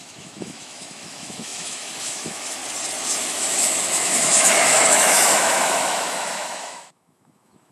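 Steam-hauled passenger train approaching and passing close by, a rising roar of locomotive and wheels on the rails that peaks about four and a half seconds in. It cuts off abruptly about six and a half seconds in, leaving only faint wind.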